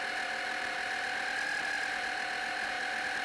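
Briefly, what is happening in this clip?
Motor of a radio-controlled model boat running steadily, heard as a loud, high, unbroken whine right beside the deck-mounted camera.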